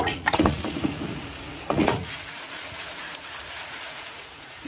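Buckwheat pancake batter sizzling in an oiled frying pan, a steady hiss that grows slightly quieter. A few scrapes and taps of a spoon spreading the batter in the pan come in the first couple of seconds.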